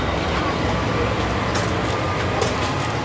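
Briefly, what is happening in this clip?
Steady low rumble of a passenger train standing at the platform, heard from inside the carriage vestibule, with a few faint light clicks over it.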